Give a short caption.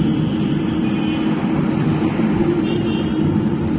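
Inside the cabin of a Toyota Aqua being towed in neutral with its engine off: steady road and tyre noise with a low hum, at walking-to-cycling speed.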